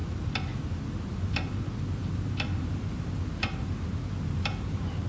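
Brass bedside clock ticking faintly and evenly, about once a second, over a low steady room hum.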